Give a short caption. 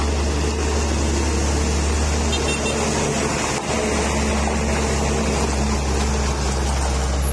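Heavy diesel truck engines running as the trucks move slowly past at close range.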